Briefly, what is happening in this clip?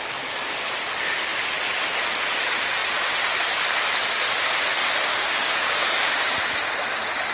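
A river in spate, a steady rushing of fast, high water.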